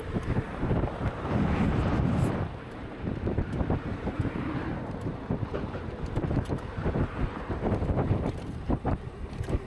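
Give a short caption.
Wind buffeting an action camera's unshielded microphone while riding in traffic, a dense rumble with constant flutters.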